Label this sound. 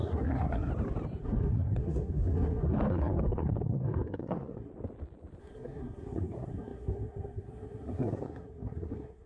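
wind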